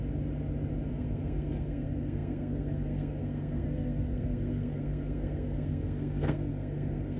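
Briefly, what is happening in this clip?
Tram running along the track.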